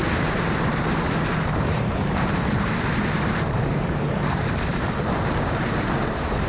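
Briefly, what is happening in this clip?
Motorcycle cruising at highway speed: heavy wind rush over the microphone with the engine's steady hum underneath.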